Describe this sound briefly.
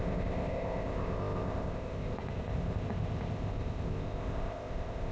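2020 Yamaha MT-03's 321 cc parallel-twin engine running under way at road speed. Its pitch climbs slowly, dips and changes several times as the throttle varies.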